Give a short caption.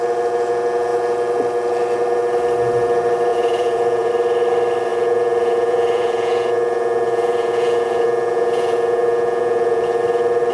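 Electric lapidary polishing motor running with a steady hum, as a black opal on a dop stick is pressed against its felt polishing wheel, giving short rubbing sounds on and off.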